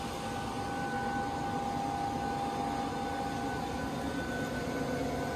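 A steady rushing drone with a faint steady whine over it: a dam's turbine and the water running through it.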